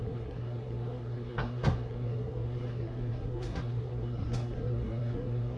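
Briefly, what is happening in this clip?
Steady mechanical hum of room equipment, with a few brief faint clicks and knocks.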